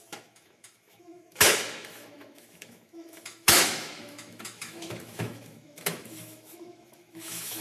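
Plastic casing of an APC Back-UPS being handled and refitted: two loud, sharp plastic clacks about two seconds apart, then lighter knocks and a brief scrape as the unit is turned over.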